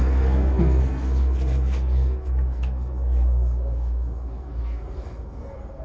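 Low, steady engine rumble of a vehicle outside, loud for about four seconds and then fading away.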